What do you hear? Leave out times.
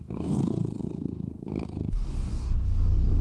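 Domestic cats purring close up.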